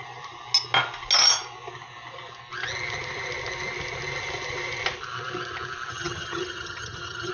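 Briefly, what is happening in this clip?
KitchenAid stand mixer running, its flat beater working almond shortbread dough in the steel bowl.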